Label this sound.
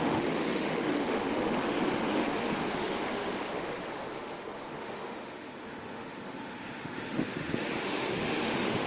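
ocean surf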